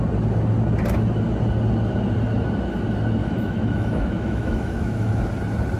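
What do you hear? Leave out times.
Sotetsu 11000 series electric train pulling out of the station.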